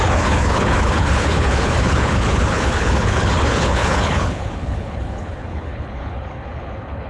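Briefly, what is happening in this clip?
A high-speed electric train on High Speed One passes at speed.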